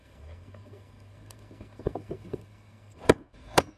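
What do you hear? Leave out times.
Steel shuriken striking test targets (a wooden board, a metal pan, a watermelon): a string of sharp knocks, cracks and clanks, some ringing briefly, with short scraping, chopping sounds between them.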